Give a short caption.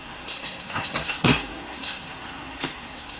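Scattered light clicks, rattles and knocks from a British Shorthair kitten playing at a plastic ball-track cat toy and a ribbon wand.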